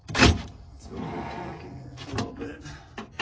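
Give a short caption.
Repeated sharp metal clicks and knocks as a spark plug socket on a cordless drill is worked onto the drive shaft of a trailer's electric landing gear.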